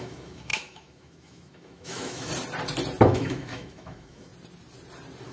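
A sharp click about half a second in, a short rush of noise, then a loud thump with a brief ringing about halfway through, the sound of a door or cupboard being knocked or banged.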